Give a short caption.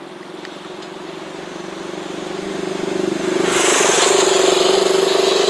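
EF210 electric locomotive's inverter and traction motors whining with a steady, slowly rising tone as it hauls a container freight train.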